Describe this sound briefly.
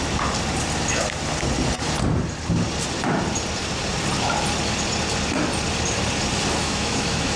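A police patrol car's door being opened and the officer climbing in: scattered clicks and knocks of the door and her duty gear.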